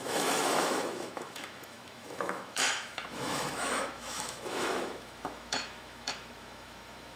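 Objects slid and set down on a wooden workbench: charcoal briquettes and a small metal grill scraping across the wood in two stretches, with a few sharp knocks as things are put down, the loudest about two and a half seconds in.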